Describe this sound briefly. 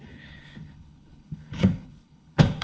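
Hand pressing and rubbing a rubber mat flat in the base of a Picobrew Z1 brewing appliance, with scattered knocks and thumps against the case.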